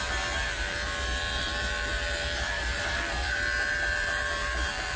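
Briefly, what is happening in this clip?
Cordless electric dog clipper with a 7 blade buzzing steadily as it trims the hair on top of a dog's head.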